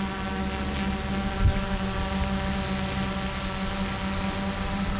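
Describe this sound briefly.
Quadcopter's electric motors and propellers humming steadily while it hovers, a stack of even tones that waver only slightly. A few short low thumps break through.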